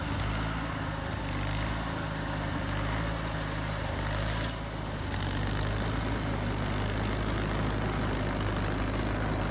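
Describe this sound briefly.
Case garden tractor engine running steadily under load while it drives a front-mounted snowblower that is throwing snow.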